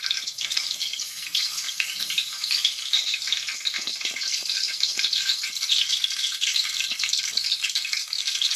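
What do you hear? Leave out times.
Hot oil sizzling steadily in a wok.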